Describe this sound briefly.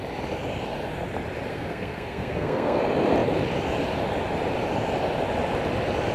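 Wind rushing over the microphone of a bike-mounted camera while riding on a road, mixed with road noise.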